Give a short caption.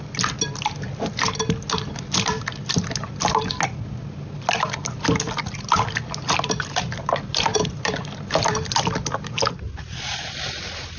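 Slime being handled: a steady run of sharp, wet, sticky clicks and pops as the slime is pressed and pulled.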